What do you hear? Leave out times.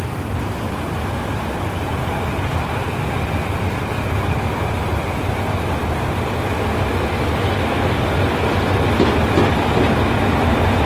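Hitachi diesel-electric locomotive No. 4512 arriving with its passenger train and rolling slowly past.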